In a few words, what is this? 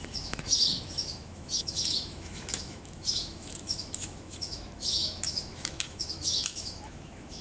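building blocks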